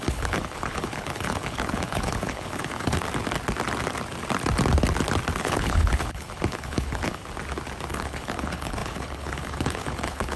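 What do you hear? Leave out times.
Rain falling steadily, with many sharp raindrop ticks close by.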